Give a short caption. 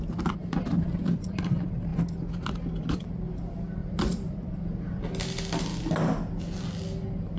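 Small screwdriver and fingers working the screws and connector of a laptop's 2.5-inch hard drive as they are removed: scattered light clicks and small metal taps.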